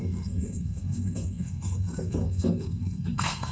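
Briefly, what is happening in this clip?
Screwdriver undoing the screws of the Yamaha GT-750 turntable's bottom panel: small scattered clicks and scrapes of the screws turning, with a few sharper taps as they are handled.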